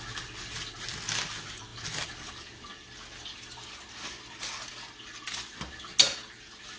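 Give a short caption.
Wet mustard green leaves being pressed and packed by hand into a large glass jar, making irregular crackling and rustling with light knocks against the glass.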